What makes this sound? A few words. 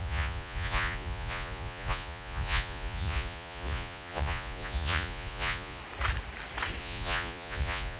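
footsteps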